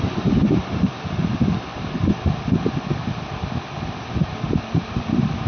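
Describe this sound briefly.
Irregular rustling and soft bumps close to the microphone.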